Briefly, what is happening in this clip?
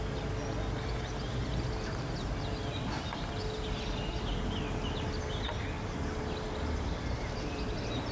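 Outdoor ambience: small birds chirping and singing over a low steady rumble and a faint hum.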